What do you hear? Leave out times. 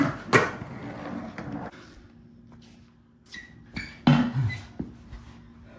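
Skateboard wheels rolling on a concrete floor.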